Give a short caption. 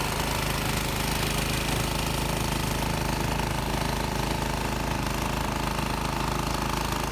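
Toro Power Max 828 two-stage snowblower's engine running steadily under load as it cuts through deep, heavy wet snow.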